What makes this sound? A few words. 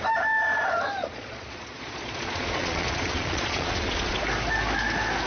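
rain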